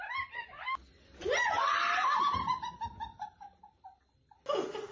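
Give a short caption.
Women screaming in fright and laughing in high-pitched shrieks.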